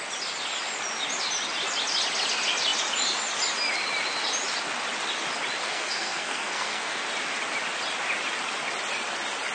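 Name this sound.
stream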